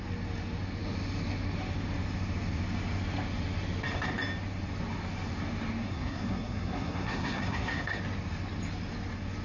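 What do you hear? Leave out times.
CAT excavators' diesel engines running steadily, with a few short clanks of concrete rubble being moved.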